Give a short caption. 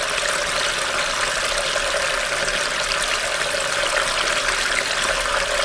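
Steady hiss of rain falling, picked up by a trail camera's microphone and played at double speed.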